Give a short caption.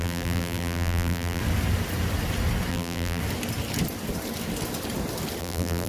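Heavy rain pouring steadily in a thunderstorm, with low rolls of thunder swelling up several times.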